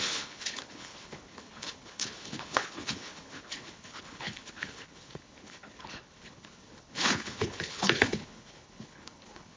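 Two bull terriers, a puppy and an older dog, playing on a floor mat: faint scuffling, clicks and dog breathing sounds, with a louder flurry about seven seconds in.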